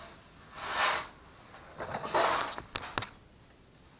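Broom bristles sweeping a concrete shop floor in separate swishing strokes, about one every second or so, with two sharp clicks close together about three seconds in.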